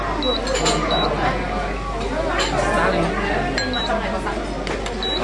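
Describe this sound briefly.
Voices talking in a room, with a few light clicks.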